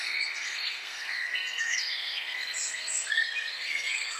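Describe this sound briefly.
Many small birds chirping and twittering at once, a dense, continuous chorus of short high calls overlapping one another.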